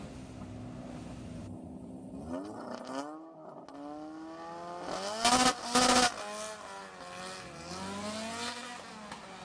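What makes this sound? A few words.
car engine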